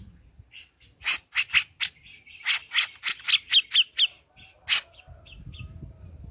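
Cucak jenggot (grey-cheeked bulbul) calling: a fast run of loud, sharp, chattering notes, about three or four a second. The run lasts around four seconds and stops about four and a half seconds in, followed by a low rustling.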